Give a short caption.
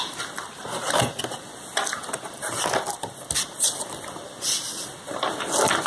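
Cocker spaniel crunching cashews.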